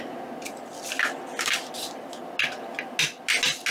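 Clear acrylic stamp block and clear stamps being handled and pressed onto an ink pad and paper: several light, sharp plastic clicks and taps at irregular intervals, coming closer together near the end.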